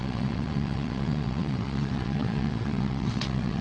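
Steady low room hum, with a faint click about two and a half seconds in and a sharper click about a second later.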